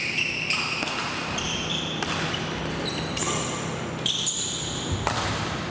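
A badminton rally in a gym hall: rackets hitting the shuttlecock with sharp cracks every second or so, and court shoes squeaking on the wooden floor.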